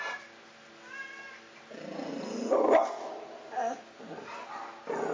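Dog whining with short, high cries, then two louder, rough barks, the loudest about two and a half seconds in and another near the end.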